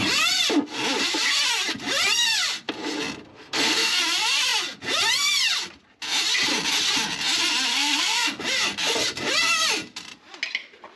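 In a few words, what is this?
power tool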